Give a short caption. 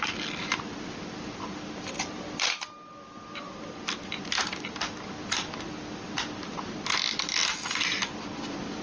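Praktica Super TL 35 mm film SLR worked by hand.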